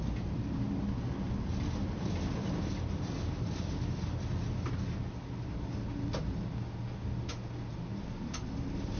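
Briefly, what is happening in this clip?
Machinery inside the deck of the Silver Spade, a Bucyrus-Erie 1950-B electric stripping shovel, running as the upper works swing.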